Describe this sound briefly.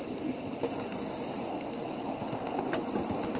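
Ride-on miniature railway train running along the track: a steady rumble of the wheels and running gear on the rails, with occasional faint clicks.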